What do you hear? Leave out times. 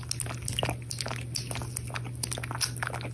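A one-month-old puppy lapping milk from a bowl.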